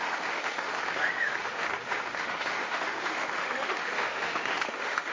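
Crowd applauding: steady clapping from many hands.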